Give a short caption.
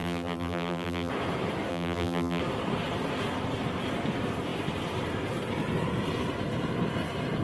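Steady noise of a C-17 Globemaster III and its loading: a deep rumble of engines in the cargo hold while a HIMARS launcher truck rolls aboard.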